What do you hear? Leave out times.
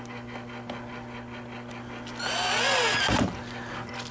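18-volt cordless drill/driver driving small screws into a display's metal bracket, in three short runs with the motor whine winding up and back down each time.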